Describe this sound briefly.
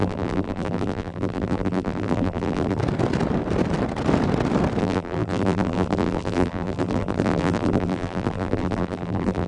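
Snowmobile running at a steady cruising speed along a snow trail.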